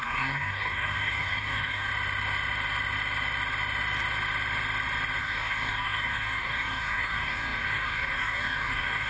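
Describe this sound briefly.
Racing motorcycle engines on a starting grid.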